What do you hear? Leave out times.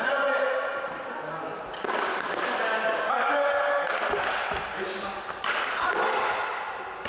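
Voices of people talking in a gymnasium, with scattered sharp knocks and thuds from a badminton game: rackets hitting the shuttlecock and players' feet landing on the wooden floor.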